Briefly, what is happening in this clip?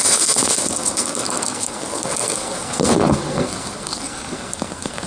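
Rustling and crackling of someone moving through dry leaf litter, grass and bracken on a forest floor.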